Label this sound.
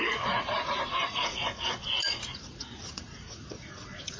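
voice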